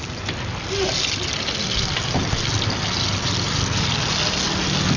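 Battered banana fritters deep-frying in hot oil in a wok: a steady, crackly sizzle, with a low hum underneath.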